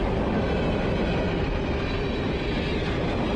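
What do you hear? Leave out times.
Freight train cars rolling past at close range: a steady loud rumble of steel wheels on the rails, with repeated clickety-clack as the wheels cross rail joints.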